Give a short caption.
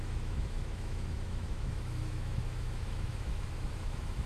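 Mobile truck crane's diesel engine running steadily while the crane hoists a load, a continuous low rumble.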